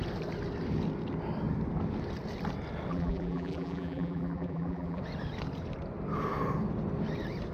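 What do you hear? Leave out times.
Water sloshing and lapping against shoreline rocks.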